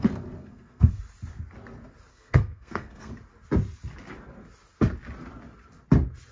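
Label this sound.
footsteps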